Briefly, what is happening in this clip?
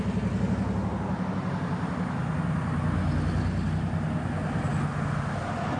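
Diesel switcher locomotive engines running steadily.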